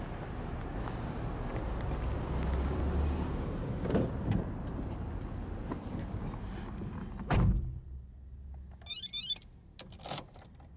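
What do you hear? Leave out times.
A steady outdoor rumble.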